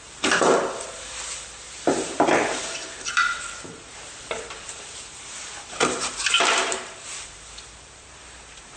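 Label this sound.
scraping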